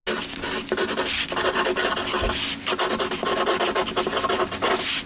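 Pen shading rapidly back and forth on paper, a quick scratchy rubbing of many short strokes; it starts just after the beginning and cuts off suddenly near the end.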